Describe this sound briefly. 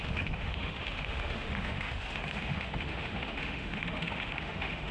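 BMX bike rolling along a trail, its tyres crackling steadily over dirt and grit, with wind rumbling on the microphone.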